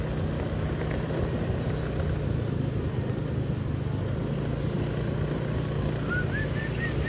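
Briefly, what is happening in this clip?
Wind rushing over the microphone and road noise from a moving vehicle.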